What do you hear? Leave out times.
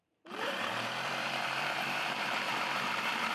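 Corded Skil electric jigsaw cutting through a pine board.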